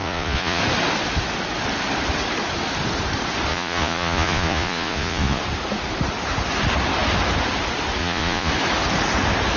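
Small sea waves breaking and washing up a sandy beach: a steady surf wash that swells every two to three seconds. Wind buffets the microphone with a low, gusty rumble.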